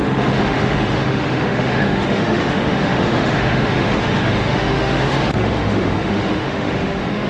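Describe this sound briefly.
Engine and road noise heard from inside a moving vehicle's cabin: a steady low drone.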